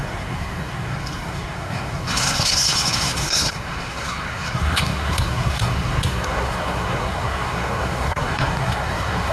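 A pestle pounding red chilies in a stone mortar: four sharp knocks about half a second apart, with one more a couple of seconds later. A short hissing noise comes a couple of seconds in, before the knocks.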